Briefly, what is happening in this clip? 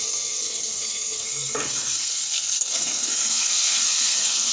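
Kitchen tap running steadily, with several short clinks and clatters of metal pots and utensils.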